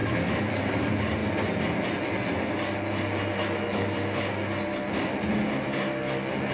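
Improvised noise performance in which an electric guitar and metal objects are struck with mallets, making a dense, continuous clattering wash over a steady low drone.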